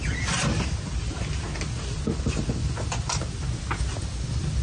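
Wood fire crackling in a small metal wood stove, with irregular sharp clicks and pops and light knocks as the burning logs are pushed around with a poker; two louder knocks stand out, one just after the start and one a little past three seconds in.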